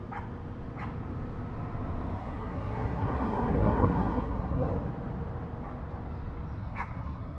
neoscenes: dogs and a chopper